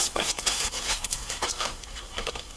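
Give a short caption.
Close-miked eating sounds: cooked shell-on langoustines being cracked and pulled apart by hand, with biting and chewing, as a run of irregular sharp clicks and crackles.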